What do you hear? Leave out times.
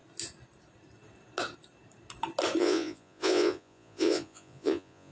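Close-up crunchy chewing of a hard, white, earthy-tasting Black Star slab.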